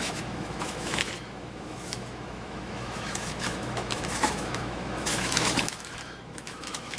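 Clear plastic bag wrapping crinkling and rustling in short scrapes as it is handled, with a louder, longer stretch of crinkling about five seconds in.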